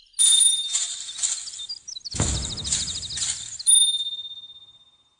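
Bell-like chimes struck several times with a long high ringing tone. About halfway through come a low rumble and a fast run of ticks. A last chime then rings out and fades away.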